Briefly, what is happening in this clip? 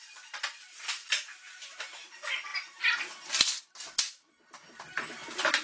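Scattered knocks, clicks and clatter of a long wooden tongue-and-groove shiplap board being picked up and handled.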